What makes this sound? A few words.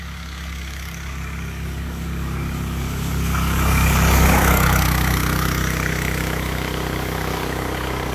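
go-kart engine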